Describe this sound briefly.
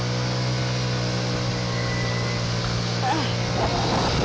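A vehicle engine running.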